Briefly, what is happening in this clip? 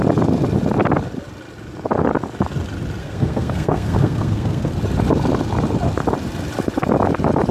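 Wind buffeting the microphone of a phone carried on a moving vehicle, over rumbling road and engine noise.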